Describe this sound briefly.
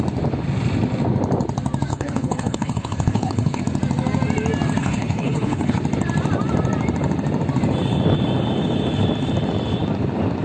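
A small vehicle engine running steadily while driving along a street, a dense, rapid, even pulsing.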